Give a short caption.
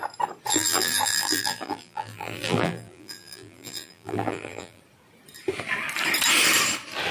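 Small bell on a wooden rodent chew toy jingling in rapid shakes, with clicks of the wood being gnawed and knocked against wire cage bars.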